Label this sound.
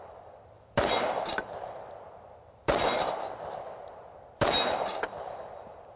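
pistol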